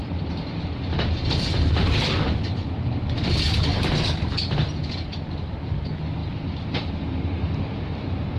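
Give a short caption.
Cabin noise inside a moving 2017 GMC Arboc low-floor bus: a steady low rumble from the drivetrain and road.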